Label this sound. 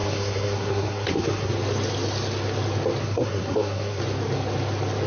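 frying onions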